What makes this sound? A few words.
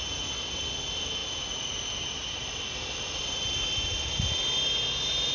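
RC helicopter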